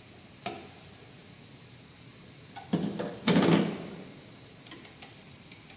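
Plastic kitchenware being handled: a single light knock about half a second in, then a short clatter of knocks near the middle as a plastic mixing bowl is set down on the table and the spice-blender jar is picked up.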